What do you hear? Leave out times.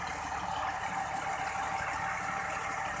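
Tractor engine and wheat thresher running steadily together: the tractor drives the threshing drum through a shaft while wheat is fed in.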